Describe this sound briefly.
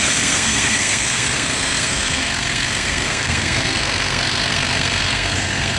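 Diesel engine of a NovaBus LFS articulated bus, a Cummins L9, running steadily, with a thin high whine that slowly rises and falls in pitch.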